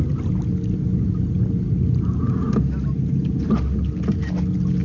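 Bass boat's motor running at low speed, a steady low rumble and hum as the boat eases toward the shore.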